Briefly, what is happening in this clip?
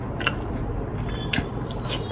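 Close-up chewing and biting of noodles eaten from a plastic spoon.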